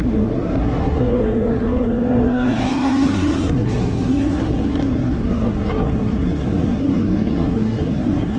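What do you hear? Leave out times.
Sport motorcycle engine under way.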